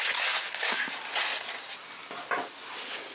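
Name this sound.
paper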